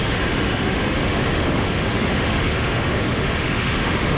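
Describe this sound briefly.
Motor scooter engine running steadily on the move, with wind buffeting the microphone.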